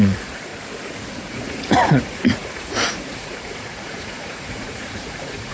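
Short vocal sounds from a person, not words: a loud falling cry near the start, then three quick cough-like sounds about one and a half seconds in and a breathy one a second later, over a faint steady hiss of water.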